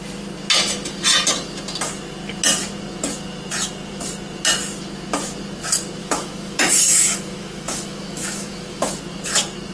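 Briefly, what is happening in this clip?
Steel spoon clinking and scraping against a stainless steel kadai while stirring wheat flour.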